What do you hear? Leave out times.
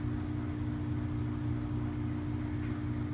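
Steady low mechanical hum at a constant pitch, like a running appliance motor or fan, with a few faint ticks.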